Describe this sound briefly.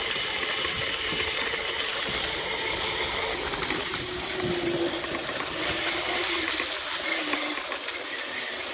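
Small dirt bike being ridden.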